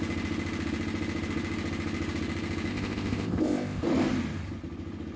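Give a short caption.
2020 Husqvarna FE250's single-cylinder four-stroke engine starting, catching almost at once and settling into an even idle.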